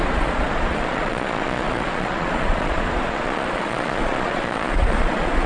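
Steady rushing background noise, like air or a fan across the microphone, with short low rumbles near the end.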